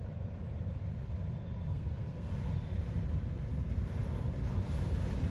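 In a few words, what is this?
train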